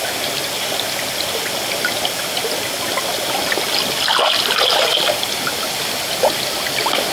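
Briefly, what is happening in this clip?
Shallow river trickling and flowing steadily over rocks, with small scattered drips and ticks.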